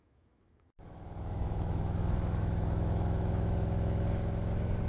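After a brief quiet, the 2021 Harley-Davidson CVO Road Glide's Milwaukee-Eight 117 V-twin comes in about a second in, running steadily as the bike is ridden along a road, a loud low rumble.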